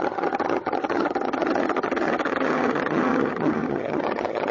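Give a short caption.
Fingers rubbing and tapping on an inflated rubber balloon held right against a microphone: a continuous, loud, engine-like rubbery rumble with many fine taps and faint squeaky tones.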